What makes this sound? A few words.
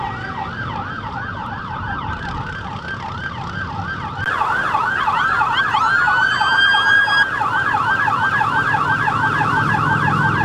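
siren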